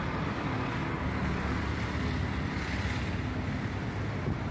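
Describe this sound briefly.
Steady city street traffic: cars and other motor vehicles passing on the road alongside.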